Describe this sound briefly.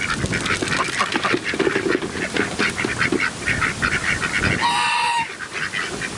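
A flock of ducks and geese calling together: a dense, rapid chatter of quacks and calls throughout.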